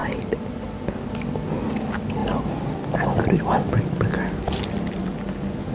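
A person chewing food close to the microphone, with many small irregular mouth clicks, alongside soft whispering.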